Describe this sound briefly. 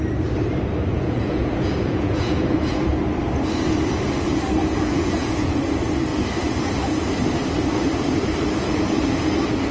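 MTR M-Train electric multiple unit heard from inside the car, pulling away from the station and accelerating into the tunnel. The traction motor whine rises in pitch over the steady rumble of wheels on rail.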